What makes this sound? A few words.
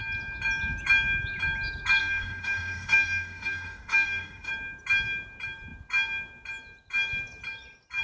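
crossing bell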